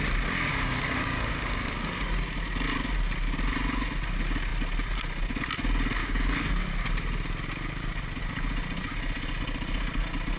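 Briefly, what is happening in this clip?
Yamaha WR450F single-cylinder four-stroke dirt-bike engine under way, its pitch rising and falling as the throttle opens and closes over rough trail.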